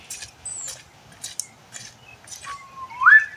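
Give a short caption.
Footsteps crunching on gravel as light scattered clicks.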